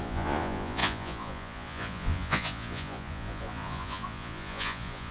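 Chickens clucking, with a few sharp cracks about a second and a half, two and a half and four and a half seconds in.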